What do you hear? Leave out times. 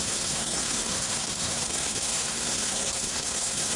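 Brothers Fireworks 'Little John' 200 g fountain spraying sparks.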